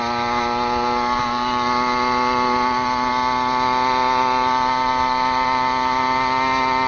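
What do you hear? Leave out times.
Small engine of a motorized bicycle under way.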